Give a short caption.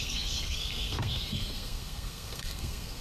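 Small birds chirping and singing over a steady low rumble, with a few sharp clicks.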